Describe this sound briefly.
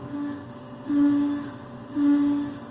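Tormach 770MX CNC mill roughing an aluminum blank with a 3/8-inch end mill under flood coolant, the spindle running at a steady speed. A low cutting hum comes and goes in stretches.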